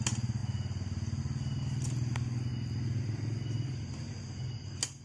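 An engine running steadily at low revs, fading away near the end, with a few sharp clicks from the cage being handled.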